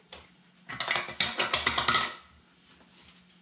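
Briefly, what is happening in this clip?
Kitchen knife chopping a whole onion on a cutting board.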